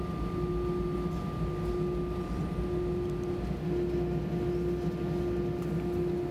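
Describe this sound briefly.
Cabin noise aboard an Airbus A320: a steady engine and airflow rumble with a pulsing tone while the jet rolls along the ground.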